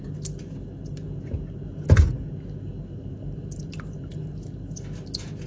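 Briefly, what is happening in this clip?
Soft, wet handling of blanched broccoli florets being set into a plastic food-chopper bowl.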